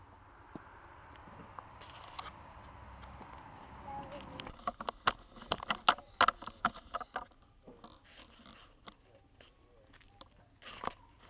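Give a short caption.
Sticks of firewood knocking and clattering as they are handled and dropped on a woodpile on pavement.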